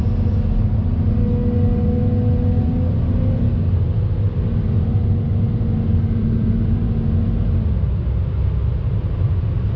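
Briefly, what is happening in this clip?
Hydraulic excavator's diesel engine and hydraulics running steadily under load, heard from inside the operator's cab.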